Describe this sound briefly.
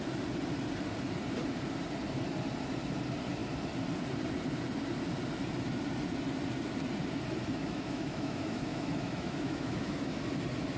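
Steady low kitchen rumble, with a few sharp clicks and knocks scattered through it.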